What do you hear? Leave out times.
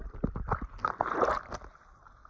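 Water sloshing and gurgling.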